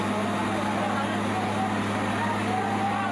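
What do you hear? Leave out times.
A fire truck's engine running steadily with a constant low hum, under a babble of voices.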